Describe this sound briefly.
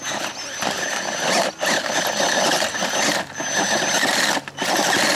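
Electric RC trail truck running.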